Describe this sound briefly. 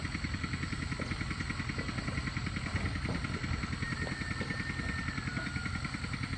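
A small engine running steadily with a fast, even low pulse.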